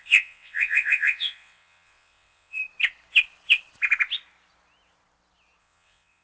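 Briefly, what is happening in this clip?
A songbird singing in four short phrases of sharp chirps and quick trills.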